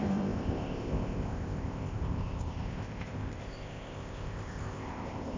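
Steady road traffic on a highway: vehicle engines and tyres going by, with no single sharp sound.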